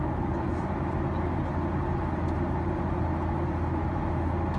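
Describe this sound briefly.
Steady cabin drone of a Boeing 737-800 in flight, heard from a window seat over the wing: the hum of its CFM56-7B turbofans and the rush of air past the fuselage, with a strong low hum underneath that does not change.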